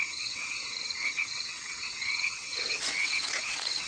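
Night chorus of rainforest frogs: rapid, pulsed calls repeating steadily at a couple of pitches, with a few short clicks about two and a half to three seconds in.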